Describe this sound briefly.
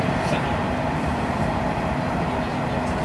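Nishitetsu electric express train running at speed, heard from inside the passenger car: a steady rumble of wheels on rail with a faint steady hum.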